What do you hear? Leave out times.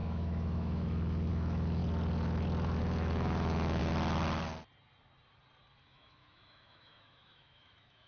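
BAC 167 Strikemaster jet passing overhead.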